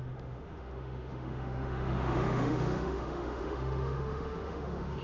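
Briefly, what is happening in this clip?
Road traffic.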